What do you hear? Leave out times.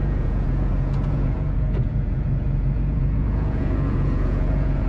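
A vehicle engine running steadily.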